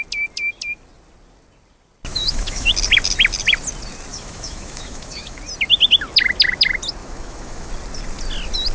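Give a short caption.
Small birds chirping and calling, many short whistled notes.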